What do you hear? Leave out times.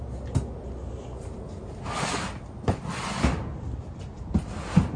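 Belongings being moved and sorted by hand: short spells of rustling and a few sharp knocks and clicks, on and off throughout.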